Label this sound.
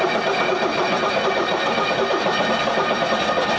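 starter motor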